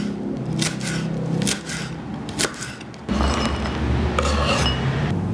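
Kitchen knife chopping spring onion and then red chillies on a wooden cutting board: repeated sharp chops, about two a second. There is a steady low hum underneath.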